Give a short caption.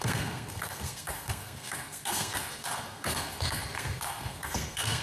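Table tennis ball clicking off the bats and the table.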